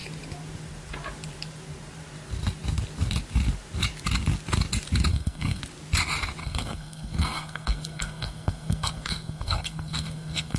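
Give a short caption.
Plastic makeup compacts handled and clicked open, with pressed eyeshadow scraped and crumbled out of its pan by a pointed plastic tool. It is a run of fine crackly scraping and small taps, broken by a few sharp plastic clicks.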